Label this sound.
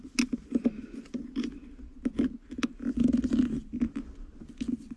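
screwdriver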